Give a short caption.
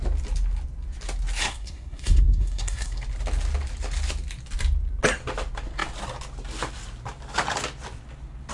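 Foil-wrapped trading card packs being taken out of a 2021 Panini Prizm UFC cardboard box and stacked on a table: crinkling foil, cardboard scraping and light taps.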